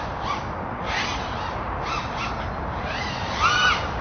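Wind rumbling and gusting on the microphone, with a single bird call about three and a half seconds in.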